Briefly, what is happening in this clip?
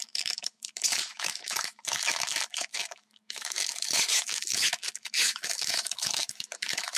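A hockey card pack's wrapper being torn open and crinkled by hand, in crackly bursts with short pauses: the pack is hard to get open.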